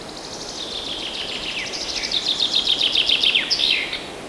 Aukštaitija National Park, Lithuania, on a bridge
a wooden bridge in the forest...the natural soundscape is disturbed by cars
Utena district municipality, Lithuania, 26 May